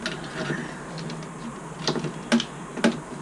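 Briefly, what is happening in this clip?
Irregular light clicks and taps of plastic wiring connectors and cables being handled.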